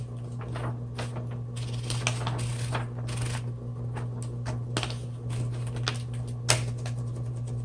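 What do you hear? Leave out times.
A sheet of paper rustles as it is fed behind the platen of a Smith Corona Coronet Super 12 electric typewriter.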